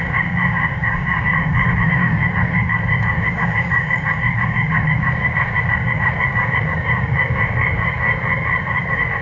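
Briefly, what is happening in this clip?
A corncrake calling: a dry, rasping double note repeated over and over without a break.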